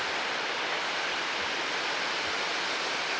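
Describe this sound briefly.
Steam locomotive blowing off at its safety valves: a loud, steady hiss of escaping steam.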